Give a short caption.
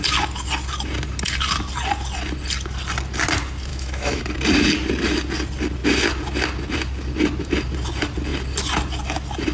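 Crisp, irregular crunching of white chunks of frost and shaved ice being bitten, chewed and broken apart.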